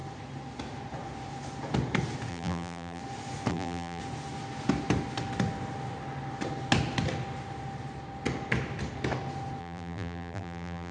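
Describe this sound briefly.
Scattered knocks and clatter of metal baking trays being handled and set down.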